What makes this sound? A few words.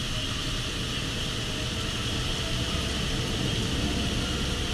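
wind and rain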